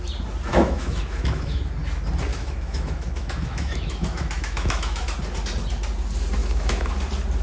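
Taklacı (Turkish tumbler) pigeons flapping and fluttering their wings in a loft, a run of quick wing claps and flutters, the sharpest about half a second in.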